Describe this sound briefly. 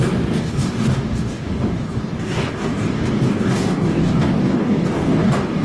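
Mixed freight train's wagons rolling past close by: a steady low rumble of steel wheels on rail.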